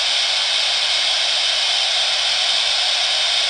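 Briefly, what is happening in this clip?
Ham radio receiver hissing steadily with no signal on the channel: even static, with no voice after the contact has ended.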